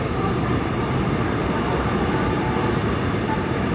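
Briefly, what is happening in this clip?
Steady rumble of a subway train in an underground station.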